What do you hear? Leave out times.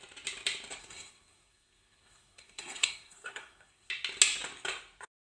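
Aluminium drink can turned by hand on a granite countertop against a fixed metal scribing point, scoring a marking line around it: a series of scrapes and clicks.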